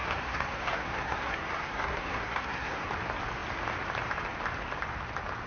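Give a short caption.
Audience applause.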